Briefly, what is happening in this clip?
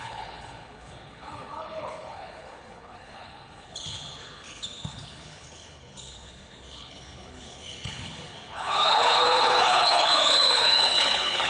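Volleyball rally in an echoing gym.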